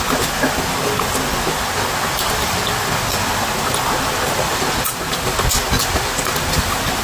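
Crisp bites and chewing of unripe mango slices: irregular sharp crunches and mouth clicks over a steady hiss, the loudest about four and a half to five and a half seconds in.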